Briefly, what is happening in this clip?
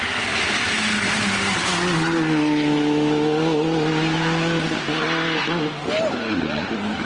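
Race-prepared hillclimb cars under hard acceleration, engines revving up and dropping back through gear changes as successive cars pass in cut-together shots.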